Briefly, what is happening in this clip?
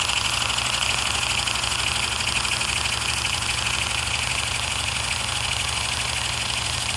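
Twin-cylinder steam engine running at a steady speed.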